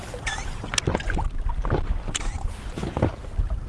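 Small waves lapping and knocking against a PVC inflatable boat over a low wind rumble on the microphone, with two sharp clicks about a second and two and a half seconds in.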